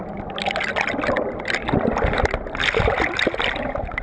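Shallow river water rushing and gurgling over a pebbly bed, heard by a GoPro held underwater and at the surface, with scattered knocks.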